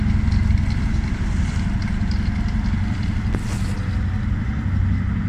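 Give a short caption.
Diesel train engine running with a steady low drone that slowly fades.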